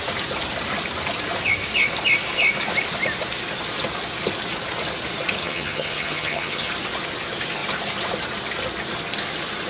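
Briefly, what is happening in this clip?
Small birds chirping in short clusters of quick high notes, on and off, over a steady rushing hiss like running water and a low hum.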